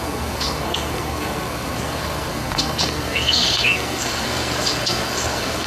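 Small birds chirping: short high chirps at irregular intervals, with a longer twittering call about three and a half seconds in.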